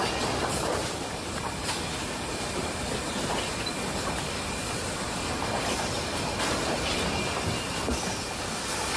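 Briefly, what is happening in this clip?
Sawmill machinery running: chain transfer conveyors carrying boards and slabs make a steady mechanical din with a thin steady high tone.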